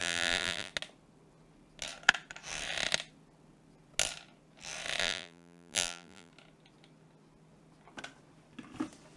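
A hot glue gun being squeezed against a fabric flower: about five short bursts of clicking, creaking trigger feed and fabric rustle, then a few light knocks near the end.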